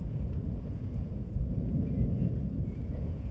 Sound effects > Natural elements and explosions
Summer Storm in Sicilian Countryside
nature, wind, sicilia, thunder, field-recording, storm, birds